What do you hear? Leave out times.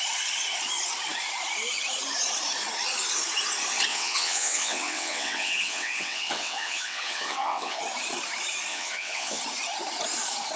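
A pack of radio-controlled 4WD short course trucks racing on a dirt track, their motors whining high and rising and falling in pitch with the throttle, many at once.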